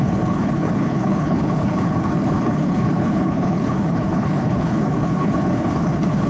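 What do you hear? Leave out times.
General Electric CF6-80E1 turbofan engines of an Airbus A330-200 at takeoff thrust, heard from inside the cabin: a loud, steady roar with a steady high whine on top, through the takeoff roll and initial climb.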